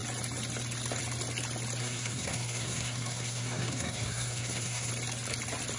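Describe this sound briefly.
Electrolux Perfect Wash Turbo LT12F top-load washing machine recirculating rinse water.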